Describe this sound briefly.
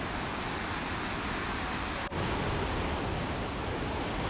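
Waterfall rushing: a loud, steady, even noise of falling water.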